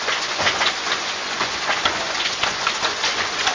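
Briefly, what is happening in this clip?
Hail falling hard, hailstones striking the ground and hard surfaces as a dense, steady patter dotted with many sharp ticks.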